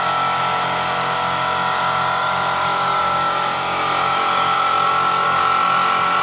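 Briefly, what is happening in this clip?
Compressor-fed spray gun spraying polish onto wood: a steady hiss of spraying over the constant running of the air compressor.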